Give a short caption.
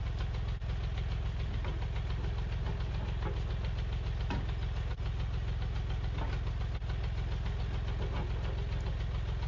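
Old Massey Ferguson backhoe's engine running steadily with a knocking clatter, with occasional metallic clanks scattered through.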